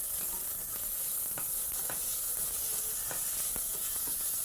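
Diced vegetables and tomato paste sizzling in olive oil in a stainless steel pot as they sauté, with irregular clicks and scrapes of the stirring utensil against the pot.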